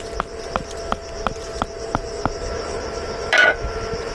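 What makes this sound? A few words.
hammering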